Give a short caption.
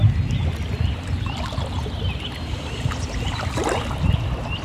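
River water lapping against a mud bank under an uneven low rumble, with small splashy clicks.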